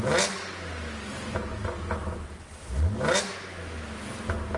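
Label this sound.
car exhaust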